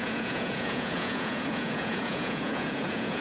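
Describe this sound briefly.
Freight train of open hopper cars rolling past close by: a steady, loud rumble and clatter of steel wheels on the rails.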